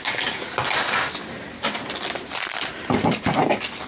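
Crinkly plastic wrapper of a toy blind pack being handled and snipped open with scissors, in irregular rustles, the loudest a little over halfway through.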